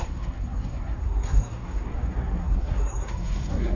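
Outdoor ballfield ambience between pitches: a steady low rumble with faint distant voices. There is a sharp click just after the start, and a faint short high chirp repeats about every second and a half.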